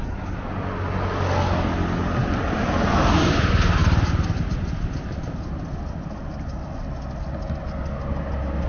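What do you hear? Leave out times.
Road traffic passing close by: engine and tyre noise from passing vehicles swells and fades over a steady low rumble.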